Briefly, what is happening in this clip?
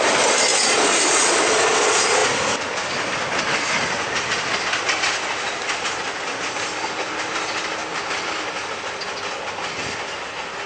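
RoadRailer highway trailers riding on rail bogies rolling past close by: steel wheels clacking over the rail joints with a high wheel squeal.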